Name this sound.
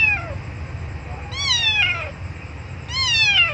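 kitten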